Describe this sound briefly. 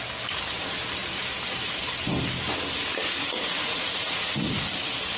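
Cubed potatoes frying in butter in an aluminium kadhai, a steady sizzle, with a few soft knocks scattered through it.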